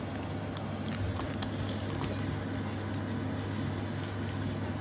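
A steady low hum, with a few light clicks and taps between about one and two and a half seconds in.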